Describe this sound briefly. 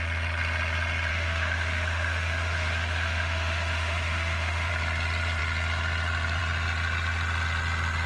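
Six-cylinder Martin Diesel Z 8602.12 turbo engine of an Ursus 1634 tractor, with a straight-through stainless-steel exhaust pipe, running steadily under load while pulling a disc harrow.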